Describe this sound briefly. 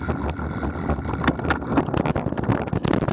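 Mountain bike riding over a rough dirt trail, with a steady clatter of small knocks and rattles from the bike and camera mount over bumps, and wind rushing across the camera microphone.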